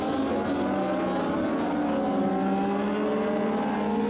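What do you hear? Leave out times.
Several Moto2 race bikes, with Triumph 765 cc three-cylinder engines, accelerating hard and changing up through the gears as they pass on track. Many rising engine notes overlap and cross one another, each climbing, breaking off at a shift and climbing again.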